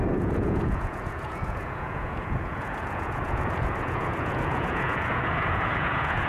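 Boeing 777-200ER twin-engine jet airliner landing: a steady rush of jet engine noise that slowly swells, with a louder low rush in the first second.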